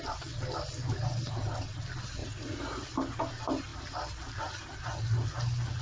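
Thick sugar syrup bubbling at a full boil in a metal pot, stirred with a wooden spatula that scrapes the pot bottom; three light knocks of the spatula on the pot about three seconds in. The syrup is at the thick, bubbly stage just before it turns to caramel.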